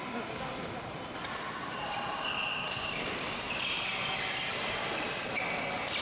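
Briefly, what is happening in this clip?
Badminton rackets striking a shuttlecock during a rally: repeated short, sharp pops at irregular intervals, with voices in a large sports hall around them.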